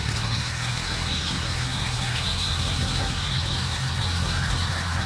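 An engine running steadily at idle: a low, even drone with no change in speed.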